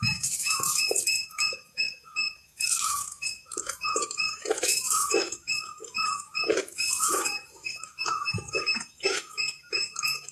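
Soft wet squishing and smacking of rice and dal being squeezed and mixed by hand on a plate, repeating about twice a second.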